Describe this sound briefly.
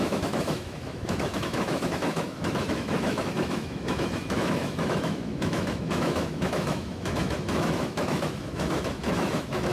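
Freight cars rolling past at close range: a loud, continuous rattle and clatter of steel wheels on the rails.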